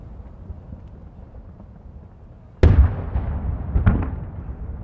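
Aerial firework shells (No. 7, about 21 cm) bursting overhead: a loud boom about three seconds in, followed by a rumbling echo, then a second sharp report a little over a second later, over a low rumble.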